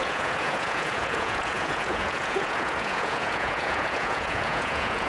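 Spectators applauding steadily at the end of a badminton rally.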